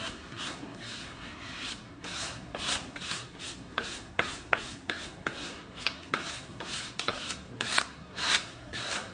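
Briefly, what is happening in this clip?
A vinyl floor stencil being rubbed down onto bare concrete.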